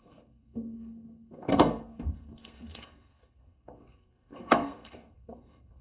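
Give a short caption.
Metal oil filter canister being twisted by hand onto its mount in a tight space against the oil pan: scraping and rubbing.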